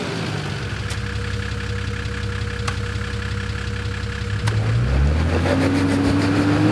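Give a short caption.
Nissan Patrol ute's engine working through deep mud ruts.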